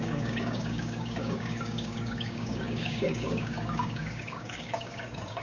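Aquarium water trickling and dripping as a hand-held gravel vacuum siphons water from the tank, with small splashes and ticks from a hand working in the water. A low steady hum fades out about half a second in, and the trickling grows quieter toward the end.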